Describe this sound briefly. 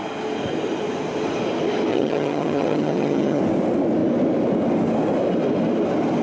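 A London Underground 1962 tube stock train runs through the station.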